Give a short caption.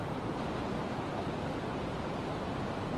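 A fast, shallow mountain river rushing over rocks.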